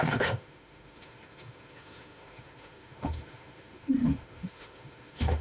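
Craft supplies handled on a tabletop: a roll of glue dots and a pen-like craft tool picked up and set down, giving scattered light clicks and taps, with a brief rustle just under half a second in and a sharper knock just before the end.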